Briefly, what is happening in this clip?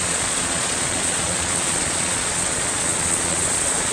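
Stream water rushing steadily over rock ledges in a series of small cascades, an even, unbroken rush.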